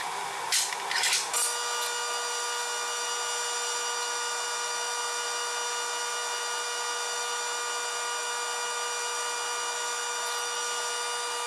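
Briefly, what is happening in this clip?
Workshop sounds: a few sharp snips and handling clicks.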